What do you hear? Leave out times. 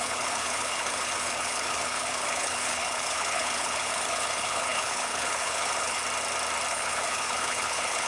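A 16mm film projector running: a steady mechanical whir with an even hiss and a constant hum that does not change at all.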